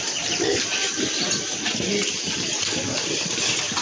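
A pen of piglets moving about and snuffling on a wet concrete floor: scuffing trotters and nosing noises, with a couple of short grunts about a second in and again near the middle.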